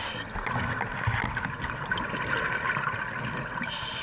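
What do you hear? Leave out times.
Scuba diver breathing underwater through a regulator.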